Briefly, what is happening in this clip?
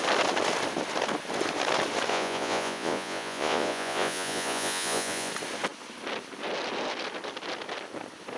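Gale-force lodos wind, about force 7, blowing hard across the microphone over a rough sea, with waves breaking.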